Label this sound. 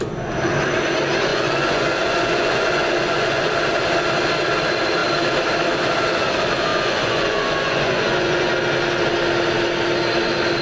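metal lathe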